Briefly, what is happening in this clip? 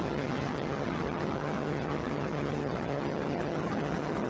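Steady rush of ocean surf, waves breaking and whitewater churning.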